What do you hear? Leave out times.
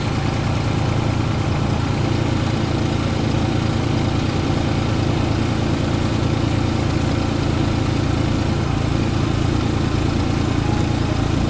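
Tractor engine running steadily under the load of a PTO-driven earth auger boring a pit into soil.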